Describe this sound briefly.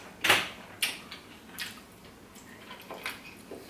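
A fork clinking and scraping against a plate as food is scooped and eaten, heard as scattered short clicks.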